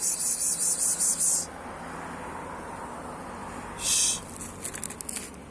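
Insect trilling in loud, high-pitched, rapidly pulsing bursts: one about two seconds long at the start, a short burst about three and a half seconds in, and a fainter pulsing after it.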